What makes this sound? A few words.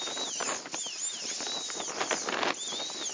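power tool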